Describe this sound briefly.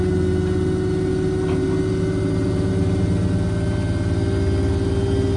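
Front-loading washing machine in its spin: the drum and motor hum and whine steadily, the pitch creeping slowly upward as the spin speed builds.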